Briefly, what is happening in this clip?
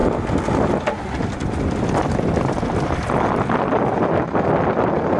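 A 1998 Freightliner FL80 dump truck's Cummins 8.3-litre straight-six diesel running, with heavy wind noise on the microphone.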